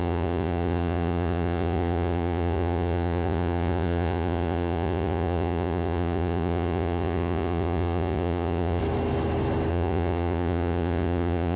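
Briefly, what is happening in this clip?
Compact tractor engine running steadily.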